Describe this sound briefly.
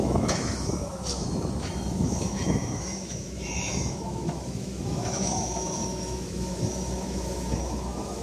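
Hydraulic excavator diesel engines running with a steady low drone, with crowd voices over it.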